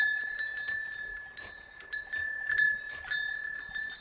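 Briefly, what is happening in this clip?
Cowbells on grazing cows clanking and ringing irregularly as the cows move their heads.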